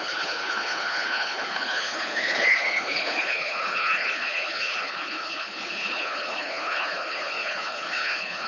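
Turbofan engines of an easyJet Airbus A320-family airliner whining steadily over a rushing noise, the whine rising in pitch about one and a half to three and a half seconds in and then holding high, as the engines spool up on the runway.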